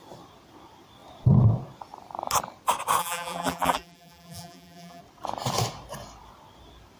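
A black metal stand panel being handled and laid into cardboard packaging: a dull thump, then sharp clicks with a second or so of scraping and crinkling cardboard, and a softer knock with rustling near the end.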